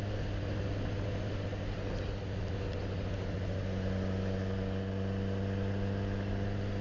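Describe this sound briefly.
Suzuki GSX-R1000 K7's inline-four engine running steadily at cruising speed, heard from on board the motorcycle.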